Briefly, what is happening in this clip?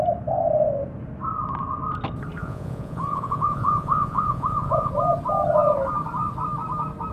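Zebra dove (perkutut) cooing: phrase after phrase of its rapid, staccato trilled coo, each a quick run of clipped notes, with a few short lower notes between some phrases.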